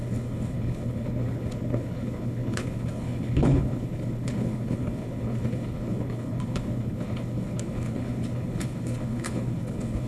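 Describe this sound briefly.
Light clicks and taps of small parts and tools being handled on a workbench.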